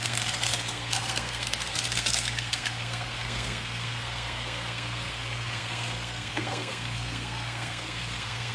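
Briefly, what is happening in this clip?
Chicken, potatoes and carrots sizzling in a frying pan while being stirred with a spoon.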